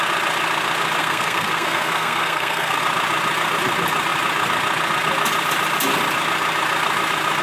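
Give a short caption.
John Deere backhoe's diesel engine running steadily, heard up close on the machine.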